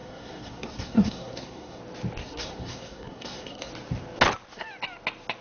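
RagaMuffin cats playing on a carpeted cat tree: scattered scuffs, taps and claw scratches, with two sharp knocks, one right at the start and one just under four and a half seconds in.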